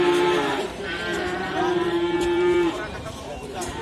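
Calves mooing: long, steady calls, the first with two voices overlapping, a second one about a second and a half long, and another beginning right at the end.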